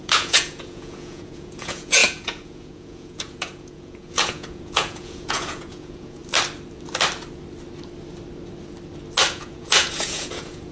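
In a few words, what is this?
spoon and jar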